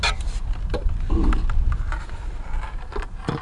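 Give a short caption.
Scattered knocks and clicks of fishing tackle being handled on a seat box, with a landing net and pole. A steady low rumble runs underneath.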